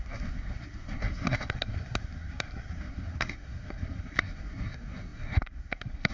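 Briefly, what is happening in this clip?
Ranger Comanche bass boat running fast over choppy water: wind rushes over the microphone and the hull slaps the waves.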